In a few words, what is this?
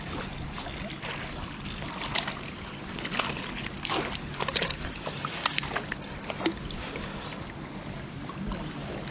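water splash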